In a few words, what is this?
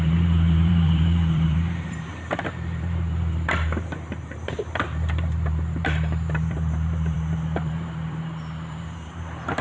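coconuts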